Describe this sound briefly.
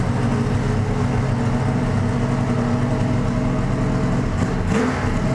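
Race car engine idling steadily with a deep, even note.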